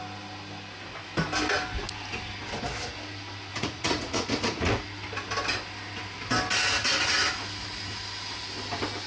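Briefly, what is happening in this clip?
Hoover Dynamic front-loading washing machine tumbling its drum on the rinse.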